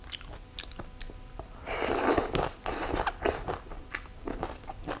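Biting and crunchy chewing of a mouthful of green mango salad with salted cà xỉu. It is loudest about two seconds in as the mouthful goes in, then follows with a run of short crisp crunches.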